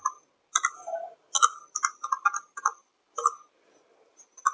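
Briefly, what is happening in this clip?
Calculator keys being pressed, a run of faint short clicks in several bursts with brief pauses between.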